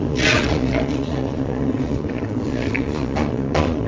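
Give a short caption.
Someone eating a jam-filled doughnut: a few short chewing and mouth noises.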